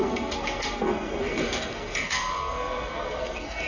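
A hand rivet tool setting rivets through a metal label on a steel LPG cylinder: a run of sharp metallic clicks and clinks, with a brief steady ringing tone in the middle.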